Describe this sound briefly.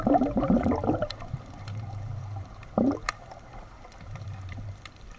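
Muffled underwater sound from a diver's camera: gurgling and bubbling over a low hum.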